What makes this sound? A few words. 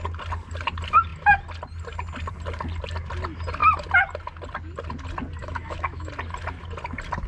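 dog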